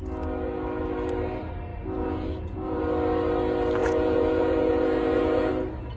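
Diesel freight locomotive's multi-chime air horn sounding the end of the grade-crossing signal: a long blast, a short blast, then a final long blast of about three seconds. Under it runs the low rumble of the approaching train.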